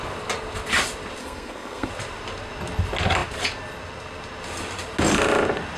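Scattered thumps and knocks as someone walks through a travel trailer, with one sharp, much louder knock near the end that rings out briefly.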